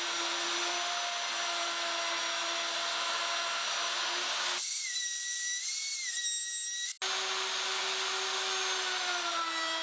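Plunge router running and cutting into maple: a steady motor whine that dips briefly in pitch under load about nine and a half seconds in. It cuts out for an instant about two-thirds through.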